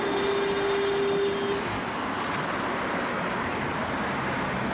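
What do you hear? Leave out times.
Interior of a Budapest tram at a stop and pulling away.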